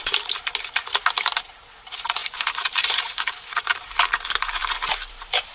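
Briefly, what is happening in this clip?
Slime being squeezed, pressed and poked by hand.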